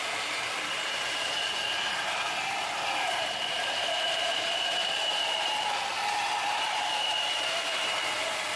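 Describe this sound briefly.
Electric drive motors and gearboxes of a HengLong radio-controlled model tank whining as it drives across grass, starting abruptly and wavering up and down in pitch as its speed changes, with a gear rattle.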